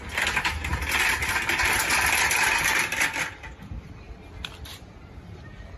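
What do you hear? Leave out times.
Mild-steel expandable scissor barricade being pushed shut, its steel strips and riveted pivot joints clattering and rattling as they fold together.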